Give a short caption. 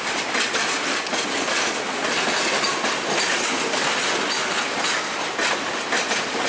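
Stainless-steel passenger cars of VIA Rail's The Canadian rolling past with a steady rumble, their wheels clicking over rail joints and switches.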